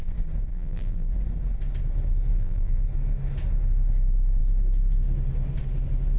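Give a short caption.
Bus engine running with a steady low rumble, heard from inside the passenger cabin.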